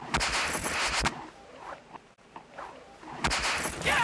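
Several sharp cracks in a loud, noisy burst from about a third of a second to just over a second in. A second burst of sharp cracks begins near the end.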